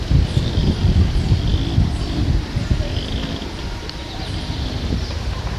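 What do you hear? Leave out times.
Outdoor ambience.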